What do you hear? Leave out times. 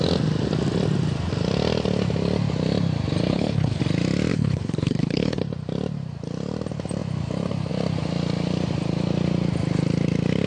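Kawasaki KLX150 dirt bike's single-cylinder four-stroke engine running hard and revving up and down in swells as the rider holds wheelies, with scattered short clatters.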